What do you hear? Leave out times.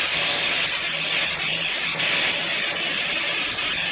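Small angle grinder with a flap disc sanding rust off an oiled cast-iron cook stove top: a steady grinding hiss over the motor's hum.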